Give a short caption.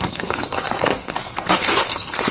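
Gift-wrapping paper crinkling and rustling as a present is unwrapped by hand, in irregular crackly bursts.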